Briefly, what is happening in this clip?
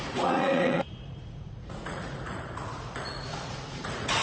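Table tennis ball clicking sharply off paddles and the table in a rally.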